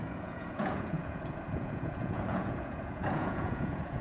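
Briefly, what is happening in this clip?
Autocar ACX garbage truck with a DaDee Scorpion side-loader running, with a string of loud bangs and knocks as carts are lifted and emptied into the hopper.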